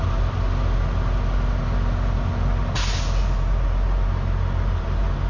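Semi-truck's diesel engine running at a low idle, heard from inside the cab while reversing. About three seconds in comes a sudden hiss of air from the air brakes, fading out within a second.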